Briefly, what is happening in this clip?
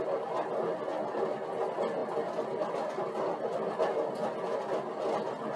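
Stationary exercise bike whirring steadily as it is pedalled at a constant 100-watt warm-up load.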